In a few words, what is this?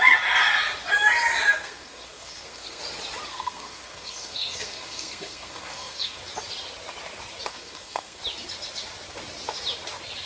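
rooster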